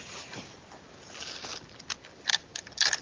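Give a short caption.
Spinning rod and reel in use just after a cast.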